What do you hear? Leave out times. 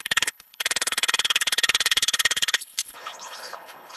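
Hand tools working on a metal gearbox casing: short runs of very rapid, even ratchet clicking.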